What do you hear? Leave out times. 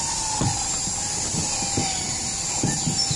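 Scattered sharp knocks and clicks from handling a rough wooden plank and a tape measure, over a steady high-pitched outdoor background hiss and a faint wavering tone.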